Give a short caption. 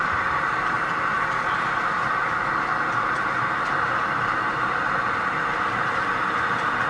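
HO scale model diesel locomotives running on the layout, making a steady mechanical, engine-like drone.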